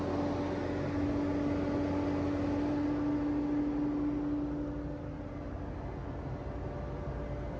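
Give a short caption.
Ravo 340 street sweeper's engine running steadily at idle, with a steady whine over a low hum.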